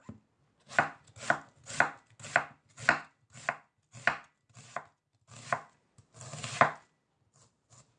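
Chef's knife slicing an onion on a wooden cutting board: a regular run of crisp knocks, about two a second, as each stroke cuts through and strikes the board, starting about half a second in after a short pause.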